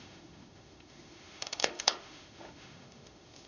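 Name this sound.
knife chopping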